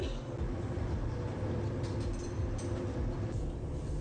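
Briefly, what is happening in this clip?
Car ferry's engines running: a steady low rumble heard inside the passenger cabin.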